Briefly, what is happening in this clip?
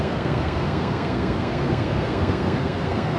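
Fast-flowing river rushing over rocks and small rapids: a steady, even rush of water.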